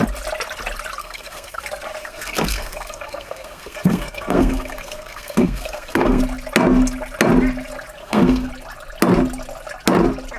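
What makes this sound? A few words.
cleaver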